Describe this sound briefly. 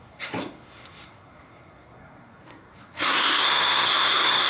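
Cordless drill boring 3/16-inch pilot holes through a snowmobile's metal tunnel.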